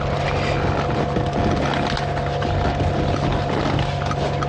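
Light clicks and taps of plastic seat-belt buckles being pushed down into a leather rear seat cushion, with one sharper click about two seconds in, over a steady background hum.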